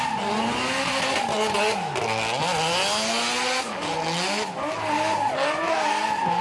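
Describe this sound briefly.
Drift car sliding past under power: the engine revs rise and fall again and again as the driver works the throttle, over the hiss and squeal of the rear tyres skidding and smoking.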